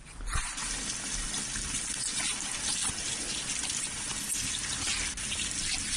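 Water trickling, with many small clicks and splashes. It cuts in suddenly just after the start.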